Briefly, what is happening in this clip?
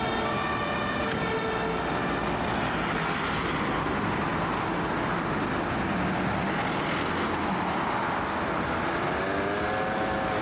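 Fire engines' German two-tone sirens (Martinshorn) sounding, switching back and forth between a high and a low note, over the noise of the trucks' engines.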